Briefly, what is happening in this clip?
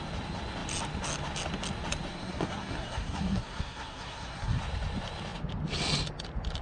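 Metal clicks and clacks from a skid-steer emergency-exit window latch being worked by hand, its catch and linkage snapping and rattling in short clusters, over a steady low rumble.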